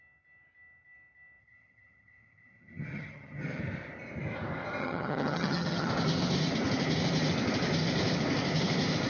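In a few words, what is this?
train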